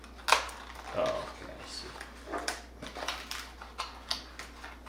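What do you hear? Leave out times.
A cardboard product box being opened by hand: scattered scraping and rustling of card.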